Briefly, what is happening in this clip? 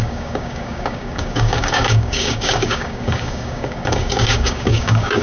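Cardboard trading-card hobby box being handled and opened by hand: scattered knocks, taps and scrapes of card stock on the table.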